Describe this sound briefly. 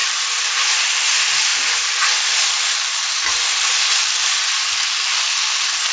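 Sliced onion, wood ear and shiitake mushrooms sizzling in hot oil in a nonstick wok, stirred with a spatula with a few light knocks.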